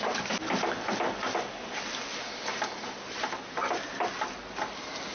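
Spatula stirring and scraping a mashed potato and pea filling in a nonstick pan on low heat: soft, irregular scrapes and taps over a faint hiss.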